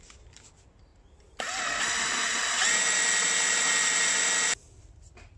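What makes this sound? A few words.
electric drill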